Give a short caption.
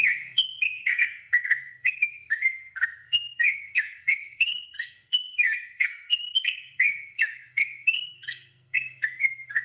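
Yellow-vented bulbul (trucukan) singing loud and clear: fast, unbroken runs of short repeated notes.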